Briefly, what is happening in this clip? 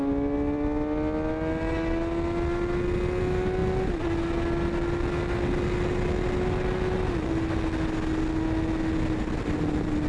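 Suzuki GSX-R 750 inline-four engine pulling through the gears.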